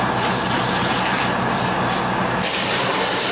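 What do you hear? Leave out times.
Fire hose spraying water in a steady hiss, over a low engine hum.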